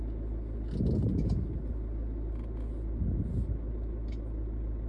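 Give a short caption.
Steady low rumble inside a parked car's cabin, with several brief bumps and rustles scattered through it.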